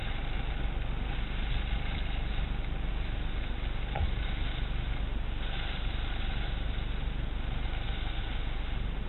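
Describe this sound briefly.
Wind rushing over the microphone and skis sliding and scraping on groomed snow during a fast run, a steady rumbling rush. It is broken by a few brief knocks.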